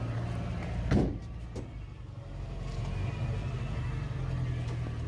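Maruti Gypsy's LPG-fuelled engine idling steadily, with the door slamming shut once a little under one and a half seconds in, followed by a lighter knock.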